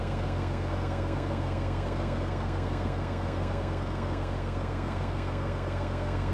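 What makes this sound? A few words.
linear actuator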